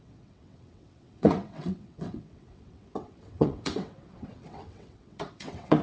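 A kitten bumping into and scrambling against an empty cardboard shoe box on a wooden floor: a string of irregular knocks and scrapes, starting about a second in.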